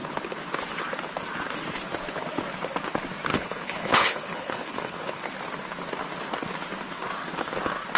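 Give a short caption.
Heavy rain falling steadily, with scattered drips and ticks.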